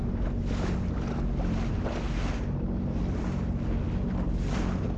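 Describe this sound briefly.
A motorboat's engine running steadily.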